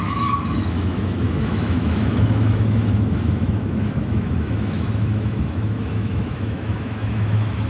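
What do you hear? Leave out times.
Double-stack intermodal freight train rolling past close by: a steady rumble of wheels on the rails.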